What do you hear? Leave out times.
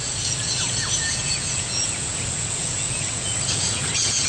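Outdoor ambience with scattered faint bird chirps over a low hum and a constant high whine.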